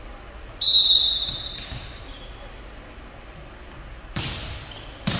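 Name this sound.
volleyball game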